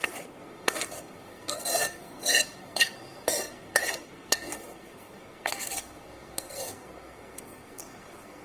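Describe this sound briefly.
Metal spoon scraping and clinking against a metal cooking pan and pot as chicken curry is spooned out onto rice.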